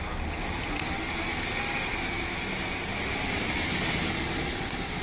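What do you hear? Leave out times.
City street traffic with a transit bus's engine running as the bus drives past and pulls away, a steady low rumble under the road noise. A couple of short sharp knocks come in the later part.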